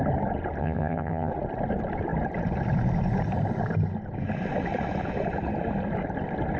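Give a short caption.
Scuba diver breathing through a regulator, heard underwater.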